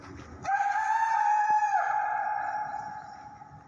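A man's long, loud call, held on one pitch, starting just under a second in and lasting over a second. It rings on and slowly dies away as it echoes around the vaulted stone gateway.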